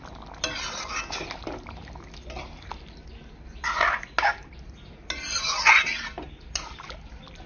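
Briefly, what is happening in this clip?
A spoon stirring a watery pork curry in a metal wok.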